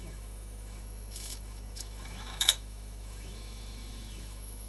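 Small geared stepper motors of a robot arm whining faintly, the pitch rising as they speed up, holding, then falling as they slow down. About two and a half seconds in, two sharp clicks in quick succession.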